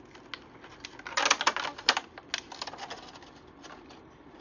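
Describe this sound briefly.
Clear plastic clamshell takeaway container being handled, its lid pressed and shut, giving crackling clicks in several short bursts.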